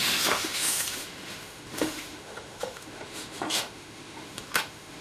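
A soft rustle, then a few faint light taps and ticks scattered through the rest, from hands handling wire and the fan heater's heating element on a worktable.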